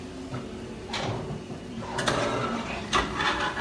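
A metal slotted spoon scraping in a pot of frying oil as crisp tortilla chips are scooped out, in three short scraping rustles.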